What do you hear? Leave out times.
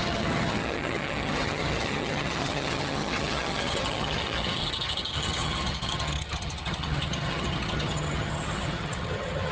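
Jet engine roar of a twin-engine airliner climbing away after takeoff.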